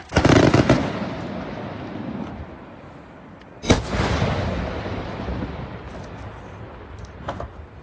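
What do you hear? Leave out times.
Maxima Fireworks aerial display.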